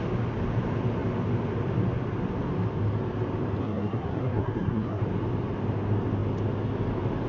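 Steady car engine hum and tyre-on-road noise inside the cabin of a moving car.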